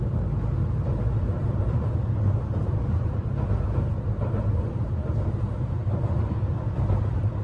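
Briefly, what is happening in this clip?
Cabin noise of a 71-931M Vityaz-M low-floor tram running along the track: a loud, steady deep rumble of the moving car.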